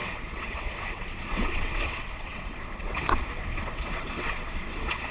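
Water rushing and splashing along the bow of a moving boat. A single sharp click a little over three seconds in.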